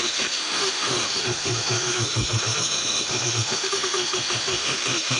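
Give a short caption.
Battery angle grinder fitted with an Arbortech TurboPlane carving disc cutting into a eucalyptus log: a loud, rough cutting noise with the motor's whine wavering under load.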